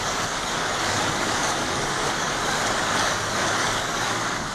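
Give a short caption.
Heavy rain pouring down on a flooded street and lawn: a steady, even hiss of rainfall.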